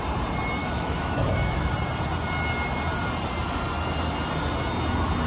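Eachine E130 RC helicopter's electric motor and rotor whirring steadily in flight, with a faint high whine.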